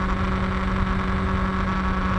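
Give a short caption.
Honda CBR600 F4i's inline-four engine running steadily under way, with wind and road noise on the bike-mounted microphone. The engine note sinks slowly.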